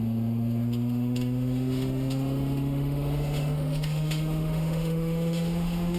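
Vauxhall Astra Mk2's 1400cc four-cylinder petrol engine, heard from inside the cabin, pulling steadily up through the revs with no gear change, its note climbing slowly the whole time. Underneath is road and tyre rumble, with scattered sharp ticks.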